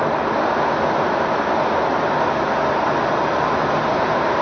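Steady road and engine noise in the cab of a Hino Profia truck driving through a long undersea road tunnel, a constant rushing drone with no change in level.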